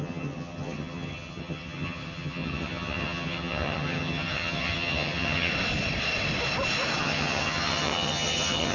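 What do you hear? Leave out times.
Avro Vulcan XH558's four Rolls-Royce Olympus turbojets on a low flypast: a loud jet roar with a high, steady whine.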